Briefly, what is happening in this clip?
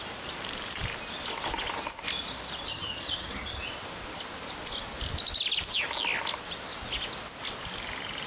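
Common chaffinches calling during courtship: repeated high, thin chirps and short falling whistles.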